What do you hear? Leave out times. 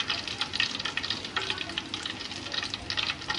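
Fish steaks frying in hot oil in a steel kadai.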